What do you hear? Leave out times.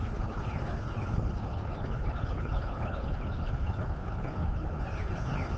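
Bald eagles calling in their high chattering series.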